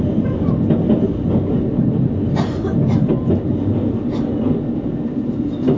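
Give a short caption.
Cabin running noise of a JR Kyushu 787 series electric express train, heard from a passenger seat: a steady low rumble of wheels on rail with scattered clicks and knocks from rail joints.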